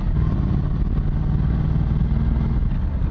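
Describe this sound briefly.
Yamaha MT-07's parallel-twin engine running through an SP Tadao Power Box full exhaust while riding at low speed, its pitch rising and falling as it accelerates and eases off.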